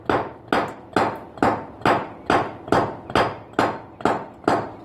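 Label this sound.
mallet and chisel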